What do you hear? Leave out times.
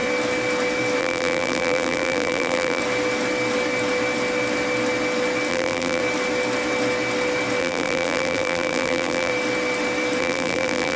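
Electric stand mixer motor running at high speed, a steady whine over a whirring hiss, its wire whisk whipping egg whites for meringue in a stainless steel bowl.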